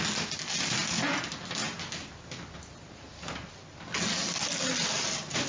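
Gift-wrapping paper being torn and crinkled by hand in quick rustling bursts, with a lull of a second or two in the middle before the tearing starts again.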